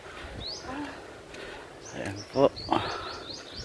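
Two short, loud vocal calls about two and a half seconds in, then a quick run of high, rising chirps near the end, over faint outdoor background.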